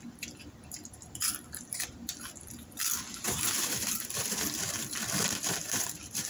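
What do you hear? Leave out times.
Popcorn being chewed in many short, crisp crunches.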